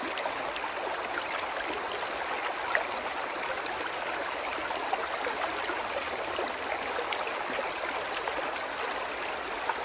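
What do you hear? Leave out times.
Small brook babbling over rocks in a shallow run, a steady rush of flowing water.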